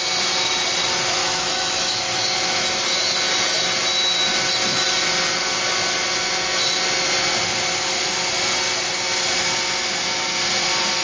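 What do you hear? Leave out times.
Router spindle on a Joe's 4x4 Hybrid CNC machine running at a steady whine while its bit carves a relief into a softwood disc, with a continuous rasp from the cutting.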